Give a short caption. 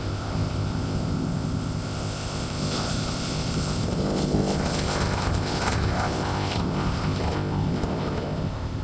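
F-35 Lightning II fighters taking off, with the jet noise of the single afterburning turbofan loud and rushing.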